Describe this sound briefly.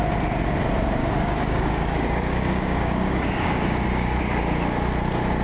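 Go-kart engine running hard, heard close up from onboard, with other karts running nearby.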